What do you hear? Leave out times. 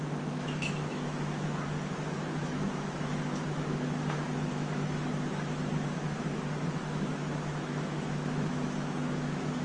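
Steady hum and hiss of aquarium pumps and circulating water, with a few low steady tones in the hum.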